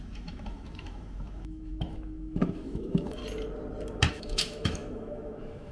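Wooden shoe locker being shut and locked with its key: a string of sharp clicks and clacks from the door and the key lock, about halfway through, over a low steady hum.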